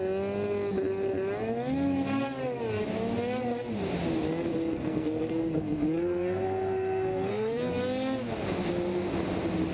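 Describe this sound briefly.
Snowmobile engine running hard under throttle, its pitch rising and falling as the throttle is worked.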